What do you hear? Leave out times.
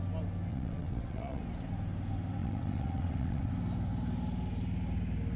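ATV engine running steadily at low speed as the four-wheeler, towing a small trailer, passes close by.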